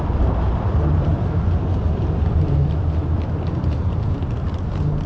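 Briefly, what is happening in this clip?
Amsterdam city tram running along the street: a steady low rumble of wheels and running gear.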